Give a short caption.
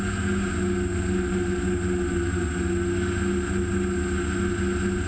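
Heavy-lift quadcopter's electric motors and propellers whirring steadily with a high whine, heard up close from the camera mounted on the craft.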